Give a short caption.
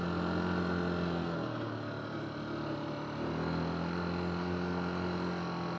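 Yamaha Grizzly 350 quad's single-cylinder four-stroke engine running under throttle, heard from on board.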